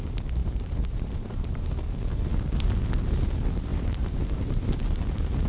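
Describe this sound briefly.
Dark ambient soundtrack drone: a deep, steady, wind-like rumble with scattered crackles and clicks.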